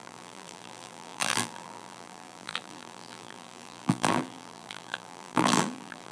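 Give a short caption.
Spring clamps being unclipped from a flywheel one at a time and set down on a sheet-metal bench.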